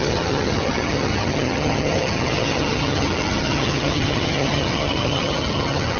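Northern Sprinter diesel multiple unit moving along the platform close by: a steady diesel engine rumble mixed with wheel-on-rail noise.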